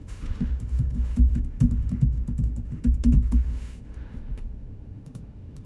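Computer keyboard typing: a quick run of keystrokes for about four seconds, thinning to a few scattered clicks near the end.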